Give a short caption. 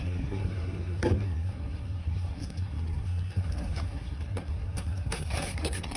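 Metal utensils clinking and scraping in quick, irregular strokes as paneer tikka is tossed and plated, over a steady low rumble of street traffic.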